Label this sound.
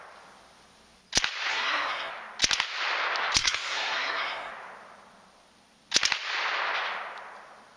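submachine gun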